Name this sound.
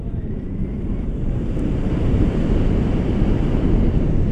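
wind noise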